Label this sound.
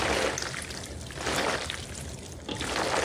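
food mixing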